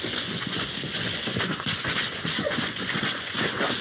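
Hurried footsteps of several people running over a dirt path, a quick irregular patter of steps.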